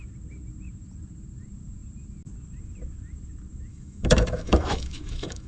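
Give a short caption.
Fishing tackle handled in a small boat.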